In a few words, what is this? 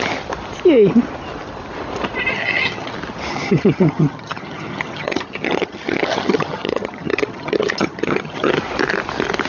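goat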